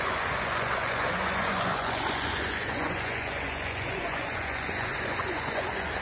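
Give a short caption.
Mountain stream running over a small rocky cascade.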